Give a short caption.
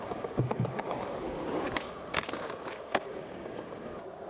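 Skateboard wheels rolling over paving with a steady grinding rumble, broken by sharp clacks of the tail popping and the board landing.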